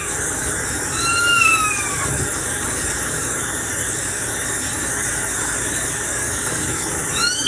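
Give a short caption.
Kitchen tap running steadily onto a wet kitten in a stainless steel sink, while the kitten, about nine weeks old, gives three high mews.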